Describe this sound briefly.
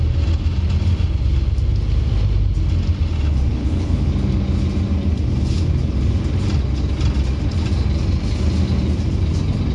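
The Scania N230UD OmniCity double-decker's rear-mounted five-cylinder diesel engine, heard from inside the bus as it pulls away and drives along, with a deep low growl that rises and eases with the throttle.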